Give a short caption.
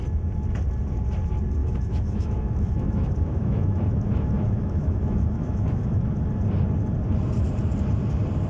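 Cabin noise of a Boeing 787-8 on its landing rollout, ground spoilers up.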